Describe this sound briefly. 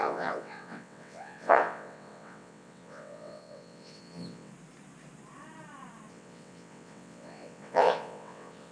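A dog barking in bursts.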